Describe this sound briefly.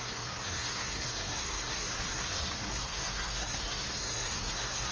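Small garden-pond waterfall splashing and trickling steadily into the pond.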